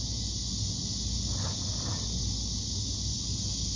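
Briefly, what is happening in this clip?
Cicadas droning in one continuous high-pitched hiss, with a low rumble underneath.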